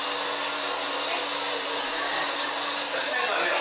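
Steady whooshing background noise with a faint hum. Muffled voices come in near the end with a single click.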